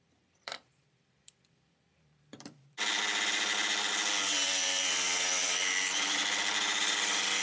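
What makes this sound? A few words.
power tool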